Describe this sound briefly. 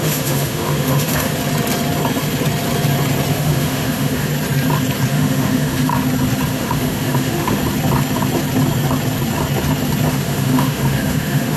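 Meat grinder running with a steady hum as its auger turns in the hopper.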